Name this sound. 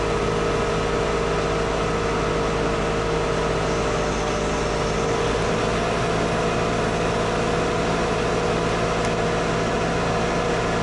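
tractor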